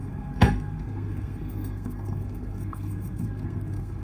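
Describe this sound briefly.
A pot of soup on the stove, with faint liquid bubbling and stirring over a steady low hum.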